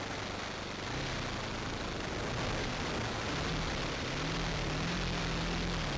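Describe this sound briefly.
O.S. 95V glow engine of a radio-controlled model plane running at idle, heard close up from the plane's own nose.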